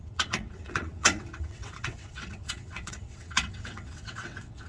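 Scattered light metallic clicks and clinks as the loosened fill plug is unscrewed by hand from the rear differential cover, with the socket and plug knocking against the metal.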